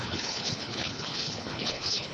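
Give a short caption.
Small birds chirping faintly: scattered short high chirps and ticks.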